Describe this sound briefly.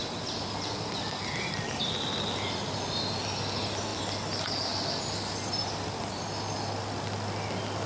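Woodland ambience with several small songbirds singing: repeated high trills and chirps throughout.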